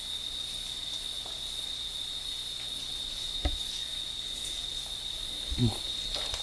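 Steady night chorus of crickets, a continuous high trill with a fainter, faster pulsing insect call above it. Two dull thumps, about four and six seconds in, stand out over the chorus.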